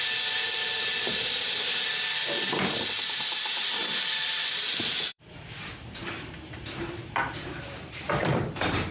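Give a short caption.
Irregular metallic clicks and taps of sewing machine parts being handled and fitted.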